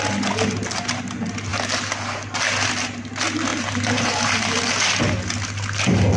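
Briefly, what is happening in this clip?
Aluminium foil crinkling and rustling as hands fold and wrap it, over a steady low hum.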